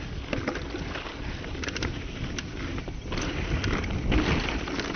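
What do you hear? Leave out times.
Mountain bike riding over a rocky dirt trail: wind buffeting the camera microphone, tyres rolling over dirt and stones, and scattered rattles and clicks from the bike.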